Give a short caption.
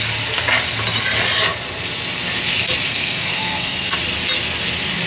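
Milkfish pieces and sautéed tomato, onion and ginger sizzling in hot oil in a metal pan, with a metal ladle clinking and scraping against the pan at irregular moments as the fish is stirred and turned.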